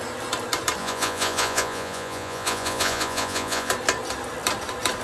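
Tomato sauce popping and spitting in a hot pan just after being poured in: a run of small, irregular pops, several a second at times, over a low steady hum.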